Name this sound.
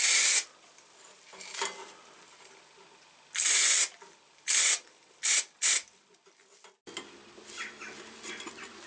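spray can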